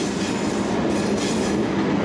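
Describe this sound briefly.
Loaded ballast train cars rolling slowly past: a steady rumble of steel wheels on rail with clicks at the rail joints.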